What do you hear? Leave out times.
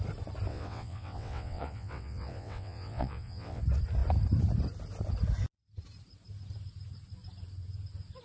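Hens clucking with short pitched calls around a chicken coop, over a steady high insect hum, broken by two brief silences.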